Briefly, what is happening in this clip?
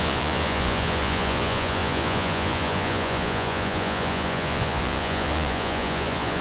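Ocean surf breaking over rocks and washing up the shore in a steady rush, with wind on the microphone.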